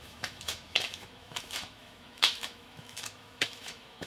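Irregular sharp clicks and light taps, about a dozen over five seconds, the loudest near the middle, from handling the air pump's hose connector at the car tire's valve.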